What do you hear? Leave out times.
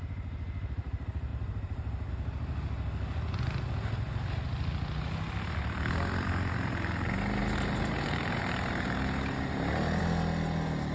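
Quad bike (ATV) engines running while riding.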